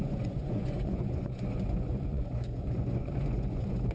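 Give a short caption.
Mitsubishi 4x4's engine heard from inside the cab, revving up and down as it is driven hard over a rough off-road track. Occasional knocks and rattles from the body come through over the bumps.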